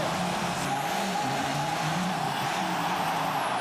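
Volkswagen Race Touareg rally car's turbodiesel engine running hard as the car drives and slides around a dirt arena, a steady sound with no breaks.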